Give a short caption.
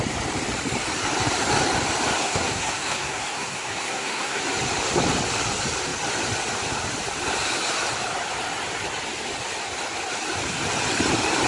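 Rough surf washing in and breaking against shoreline rocks and driftwood.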